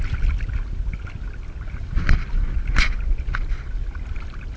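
Water lapping and splashing against a kayak hull over a low rumble, with sharp knocks on the boat, the loudest two about two and three seconds in and weaker ones after.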